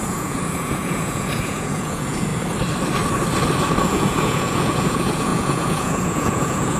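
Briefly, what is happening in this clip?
Hot air rework station blowing steadily onto a motherboard, a steady airy hiss with a faint whine, heating a DC-to-DC converter IC to desolder it from a scrap board.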